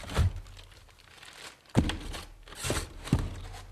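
Plastic bags crinkling as bagged parts are handled and pulled from a cardboard box, with a few sharp knocks, the sharpest about two seconds in.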